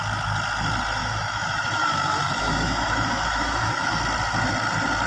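Farm tractor's diesel engine running steadily under load as it drives a rotary tiller through the soil.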